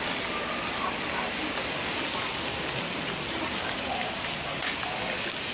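Pork belly in a thick sauce sizzling in a hot wok, a steady hiss as the sauce reduces over high heat. A few sharp clicks come near the end.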